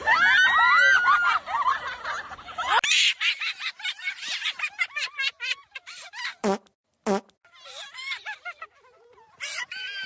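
High-pitched shrieking and laughing young voices, then a run of crunching and rustling in snow with two sharp knocks about six and a half seconds in, and a short squeal near the end.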